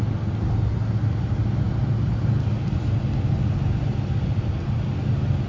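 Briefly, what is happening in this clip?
A BMW driving along the road, heard from inside the cabin: a steady low rumble of engine and road noise, with a hum that changes pitch a few times.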